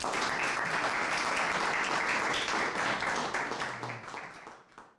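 A small audience applauding, a dense patter of many hands clapping that thins out after about four seconds and stops about five seconds in.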